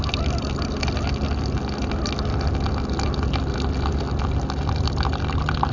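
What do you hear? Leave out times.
Coffee machine dispensing a thin stream of coffee into a ceramic mug.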